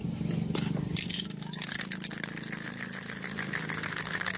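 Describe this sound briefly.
Aerosol spray-paint can being shaken.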